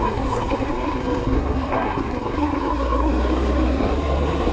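Dirt bike engine running steadily.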